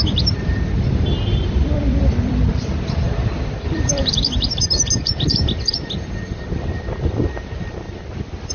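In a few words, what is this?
songbird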